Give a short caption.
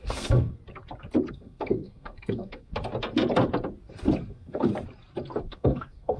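Water slapping and knocking against the hull of a small metal boat, a quick irregular run of knocks and splashes.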